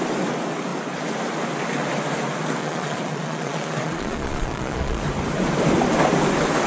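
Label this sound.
waves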